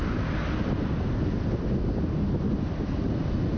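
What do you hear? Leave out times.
Car driving on the road: a steady low rumble of engine and tyre noise, with a few brief swells of higher noise.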